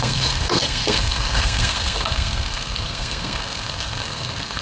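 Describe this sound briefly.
Noodles, pork and vegetables sizzling in a wok as a metal spatula tosses them, with sharp clinks of the spatula against the wok.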